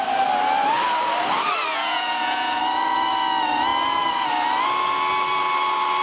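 Holybro Kopis Mini FPV quadcopter's brushless motors and propellers whining in flight, several close pitches sounding together. The pitch dips and swings about a second or two in as the throttle changes, then holds steady.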